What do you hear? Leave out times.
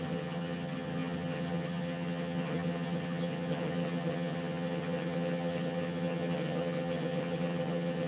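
A 2-inch magnet rotor spinning at high speed on its shaft bearings above its drive coil, giving a steady hum of several tones.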